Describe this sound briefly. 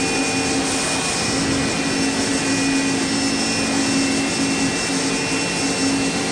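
Okuma MB-5000HII horizontal machining center's spindle running at steady speed as the tool cuts a small metal block: a constant hum of several steady tones over an even hiss, unchanging throughout.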